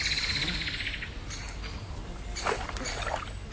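Small songbird singing over faint running water: a high, buzzy trill lasting about a second, a few short notes, then a falling phrase near the end.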